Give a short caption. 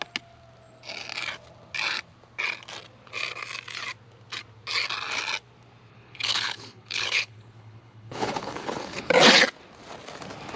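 Steel trowel scraping mortar across stone veneer and block in short, irregular strokes.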